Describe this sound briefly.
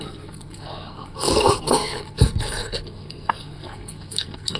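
Close-up eating sounds: a person chewing mouthfuls of stir-fried potato strips and sauerkraut, with irregular clicks of chopsticks against a porcelain bowl and a few louder mouth noises.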